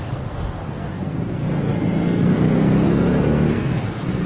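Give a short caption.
City street traffic heard from a moving vehicle: a steady low rumble of engines and road noise.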